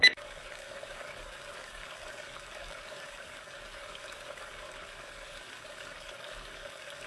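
A single sharp click just after the start, then a faint, steady rushing noise like a running stream.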